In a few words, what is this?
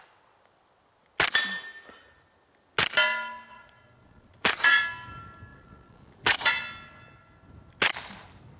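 pistol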